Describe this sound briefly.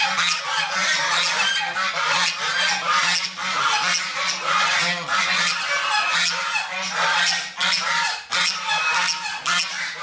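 White domestic geese honking: two short bouts first.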